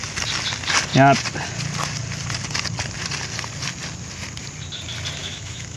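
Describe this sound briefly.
Dry leaf litter and grass rustling and crackling in scattered faint bursts, over a steady high chirring of insects.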